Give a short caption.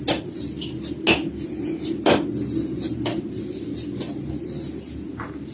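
Hands pinching off and rolling soft maize-flour dough into balls: faint soft pats and squeezes.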